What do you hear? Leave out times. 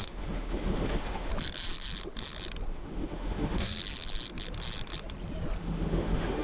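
Fishing reel being cranked to wind in line against a hooked fish.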